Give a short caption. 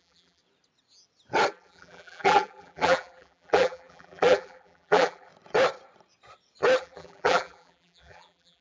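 A shepherd-type dog barking.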